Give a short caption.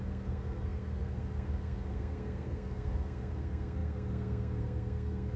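Car engine humming steadily at highway cruising speed, with road noise, heard from inside the cabin.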